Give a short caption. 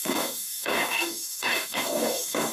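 Banana slices sizzling in butter and sugar as they caramelize in a flat nonstick pan, with a steel slotted spatula scraping and tapping against the pan as they are stirred and turned.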